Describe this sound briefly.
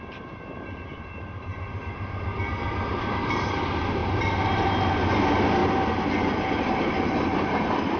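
Railroad crossing signal ringing steadily.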